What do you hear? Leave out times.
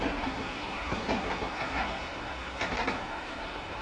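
Toyama Chiho Railway 14760 series electric train pulling away. Its Toyo Denki TDK-8205A self-ventilated traction motors whine, rising steadily in pitch as it accelerates and growing fainter, and a few wheel clacks over rail joints are heard.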